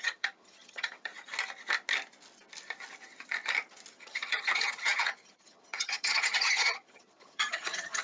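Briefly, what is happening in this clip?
Plastic bottle being pulled through a blade on a homemade wooden-block cutter and sliced into a long continuous strip: scratchy plastic scraping in uneven spurts with short pauses between pulls.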